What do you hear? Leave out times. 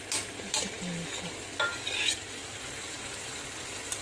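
A cooking utensil knocking and scraping against a stainless steel frying pan as yardlong beans and pork are stirred, in scattered clacks over a faint steady sizzle.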